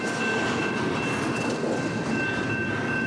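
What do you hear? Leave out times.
Double-stack intermodal container cars rolling past at speed, their wheels clattering over the rail joints in a steady, unbroken rumble. Over it runs a steady high ringing tone from the level crossing's warning bell.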